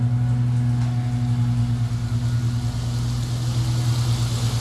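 Low, steady drone with a high hiss that swells toward the end: a film's suspense soundtrack building tension.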